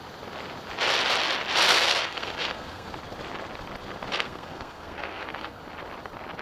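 Wind buffeting the microphone of a camera mounted on a motorcycle riding along a gravel track, with a loud gust about one to two seconds in.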